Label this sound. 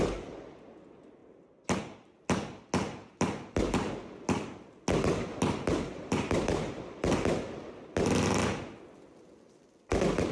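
fireworks cake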